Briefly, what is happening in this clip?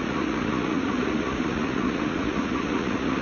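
Steady, even background noise with a low hum and hiss and no distinct events, like a room fan or air conditioner running.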